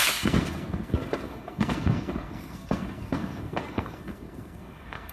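Consumer fireworks going off: a loud bang with a hissing crackle right at the start, then about a dozen irregular bangs and pops of varying loudness over the next five seconds.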